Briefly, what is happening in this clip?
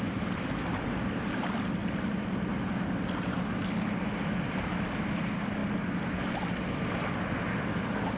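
Inland tanker ship's diesel engine running with a steady low hum as it pushes upstream against the current, over a wash of water and wind noise.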